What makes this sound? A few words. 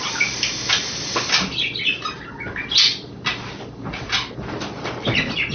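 water tap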